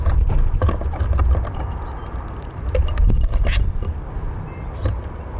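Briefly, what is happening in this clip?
Eurasian siskins feeding at a wooden bird table: many irregular sharp clicks and taps of beaks pecking seed and feet landing on the wood and the seed dish, over a steady low rumble.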